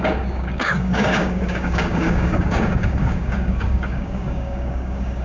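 Water pouring through the open spillway gates of the Sardar Sarovar (Narmada) Dam: a steady low rumble, with a few brief knocks in the first three seconds.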